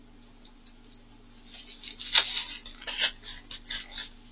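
Scissors cutting and scraping through the packing tape on a styrofoam box: a run of short, sharp, scratchy rasps that starts about halfway in, some strokes louder than others.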